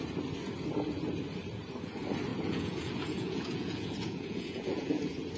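Indian Railways passenger coaches rolling past at close range: a steady rumble of wheels on rail, with occasional clicks as wheels cross rail joints.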